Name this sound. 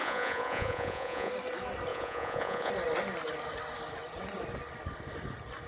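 model boat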